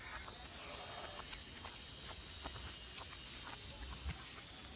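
Shower head spraying water in a steady hiss, with scattered small splashes and drips.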